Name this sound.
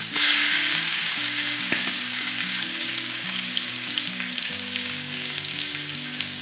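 frying fish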